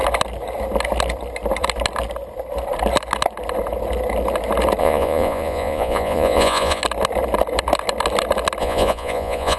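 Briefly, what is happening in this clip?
Single-speed 29er mountain bike riding fast over dirt singletrack: tyres rolling on the dirt and the bike clattering and rattling over bumps, with wind rushing over the camera's microphone.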